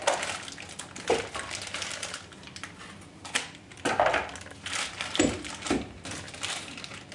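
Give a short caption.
Unpacking by hand: a cardboard box being opened and a plastic bag of metal chuck jaws crinkling, with irregular clicks and light clinks of the metal parts on a wooden workbench.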